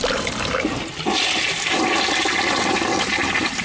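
Toilet flushing: water rushes in about a second in and keeps running steadily, easing off towards the end.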